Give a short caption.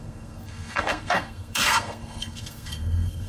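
Metal spatula knocking and scraping against a wok while tossing soaked rice vermicelli.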